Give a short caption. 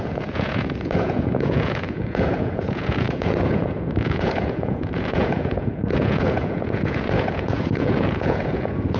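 Many fireworks going off at once.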